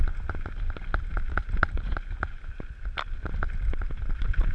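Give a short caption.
Mountain bike riding fast down a gravel trail: wind buffets the microphone with a steady low rumble while the tyres run over loose stones and the bike rattles and clicks over bumps.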